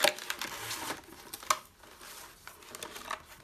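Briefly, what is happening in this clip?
Cardboard cookie box and its packaging being handled.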